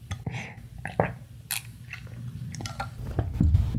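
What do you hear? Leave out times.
A child drinking the milk left in a cereal bowl straight from the bowl: close-up swallows, slurps and mouth clicks.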